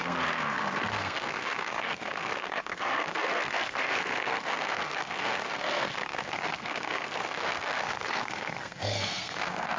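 Hooves of a group of Nelore calves trotting and running over dirt and grass: a dense, irregular patter of hoofbeats and scuffing.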